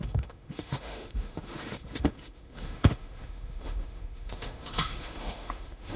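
Rubber boots being pulled off and set down, with clothing and a sleeping bag rustling: irregular rustling with scattered knocks and clicks.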